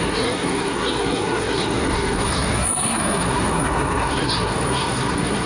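Steady outdoor background rumble with repeated short, high bird chirps, and one brief sharp high squeak about three seconds in.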